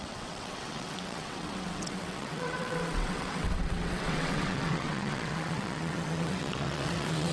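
Motor vehicle traffic running close by, a steady engine noise that grows louder from about two and a half seconds in, with a low rumble around three and a half seconds in.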